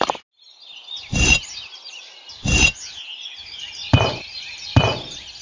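Birds chirping and twittering in the background, with four sharp knocks spaced about a second apart.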